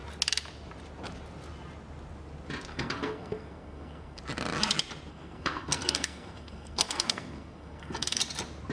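Ratchet handle turning a clamp-type oil filter wrench to loosen a spin-on engine oil filter: several short bursts of quick ratchet clicking with pauses between the strokes.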